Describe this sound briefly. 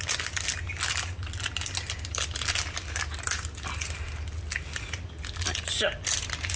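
Thin clear plastic bags crinkling and crackling in the hands as small Beyblade parts are unwrapped, an irregular run of small crackles with a few louder ones in the later part.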